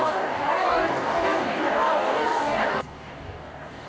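Crowd chatter: many people talking at once in a room. It cuts off abruptly about three seconds in, leaving a quieter low steady background.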